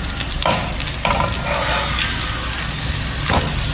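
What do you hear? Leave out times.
Stuffed flatbreads frying in shallow vegetable oil in a pan on medium-low heat: a steady sizzle, with sharp clicks and pops scattered through it.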